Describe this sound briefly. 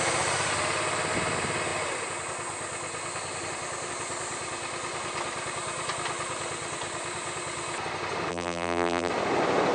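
Suzuki SV400S V-twin motorcycle heard from the rider's camera.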